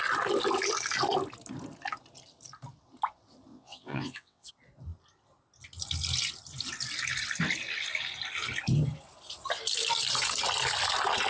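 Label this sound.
water tap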